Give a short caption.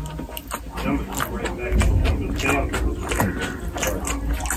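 Close-up chewing of a mouthful of Mexican takeout food, a run of small wet mouth clicks and smacks, with a fork picking through the food in a paper-lined takeout container.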